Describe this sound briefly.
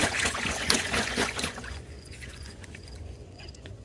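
Geese bathing in a shallow plastic paddling pool.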